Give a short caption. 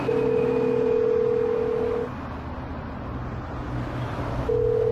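Telephone ringback tone heard down the line.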